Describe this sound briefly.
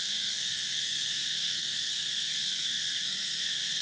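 Forest insects calling in a continuous, steady high-pitched chorus that does not change in level.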